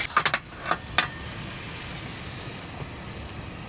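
A few clicks of a hand pepper grinder in the first second, then a steady sizzling hiss from a frying pan heating butter on a portable butane stove.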